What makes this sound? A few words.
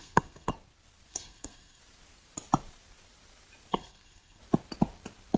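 clicks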